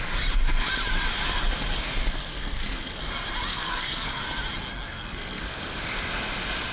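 Spinning reel working during a shark fight on heavy surf tackle: a steady, fast, fine clicking whir from the reel's gears and drag.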